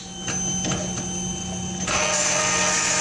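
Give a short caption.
CarveWright carving machine running its board-measuring routine: a steady electrical hum.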